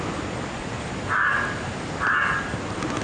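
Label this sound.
animal call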